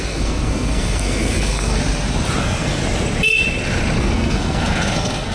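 A motor vehicle's engine rumbling as it passes, swelling and then easing off, with one short horn toot about three seconds in.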